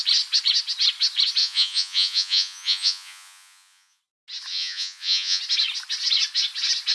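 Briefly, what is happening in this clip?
Yellow-breasted apalis calling.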